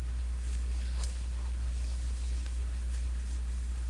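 Steady low electrical mains hum in the microphone feed, with a few faint ticks and rustles of paper being handled.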